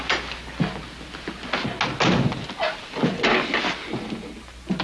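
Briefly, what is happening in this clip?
A handful of separate knocks and thuds.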